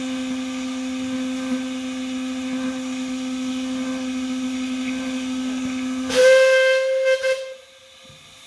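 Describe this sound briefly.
Miniature 10¼-inch gauge steam locomotive letting off steam with a steady whistling tone.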